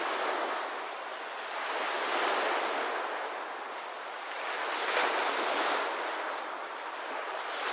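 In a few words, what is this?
lake waves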